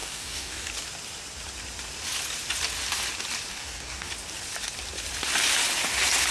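Leaves and twigs rustling and crackling with many small snaps as monkeys move through the tree branches, swelling louder about two seconds in and again near the end.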